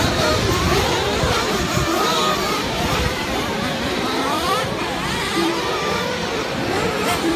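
Several 1/8-scale radio-controlled race buggies' small motors whining, overlapping, each pitch rising and falling as the cars speed up and slow down around the track.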